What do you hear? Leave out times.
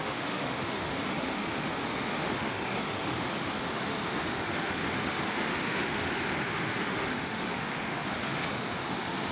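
River water pouring through barrage sluice gates and churning into white water below the concrete piers: a loud, steady rushing.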